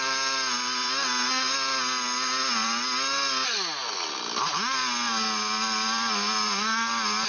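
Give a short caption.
Two-stroke chainsaw running at high throttle while cutting into a tree trunk. Its pitch sags and recovers again and again as the chain bogs in the cut.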